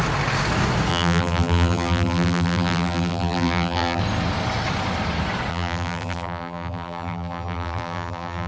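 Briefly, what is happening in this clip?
Heavy diesel machinery running at a gravel quarry, excavator and dump truck engines over a steady whine from the conveyor and screening plant.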